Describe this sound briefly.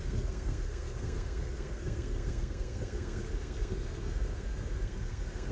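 Car driving in heavy rain, heard from inside: steady road and tyre rumble with the hiss of rain on the body and windscreen.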